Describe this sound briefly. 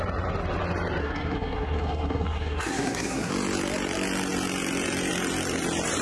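7.62 mm minigun firing a continuous stream, a steady buzzing drone at a very high rate of fire.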